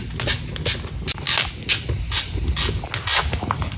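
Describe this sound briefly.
Crackling wood fire: irregular sharp pops and snaps over a low rumble, with a thin steady high tone underneath.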